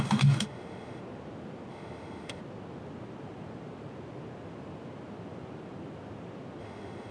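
Computer keyboard keys clacking in a quick run for well under a second, then steady low room hiss with a single faint click.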